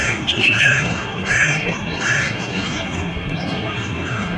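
A bird calling outside, about four short calls at roughly even spacing in the first two and a half seconds, over a steady low hum.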